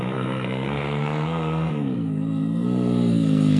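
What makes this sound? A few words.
motorcycle engine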